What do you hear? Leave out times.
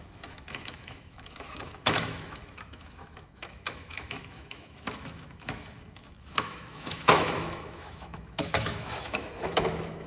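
Clear plastic blister packaging of a toy set crinkling and crackling as it is handled and lifted, in irregular crackles with some sharper cracks.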